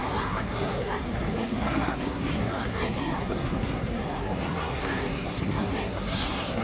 This is the first time I have ever heard a busker on The Blue Bridge. A violinist. Also, bird sounds and many tourists. A hand held recording on a Zoom H2n with no wind shield.
London, UK, 14 June 2017